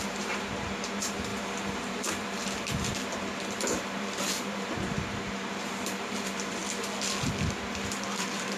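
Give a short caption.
A handful of sharp clicks and taps from the plastic-wrapped Epson ink-tank printer and its packing being handled.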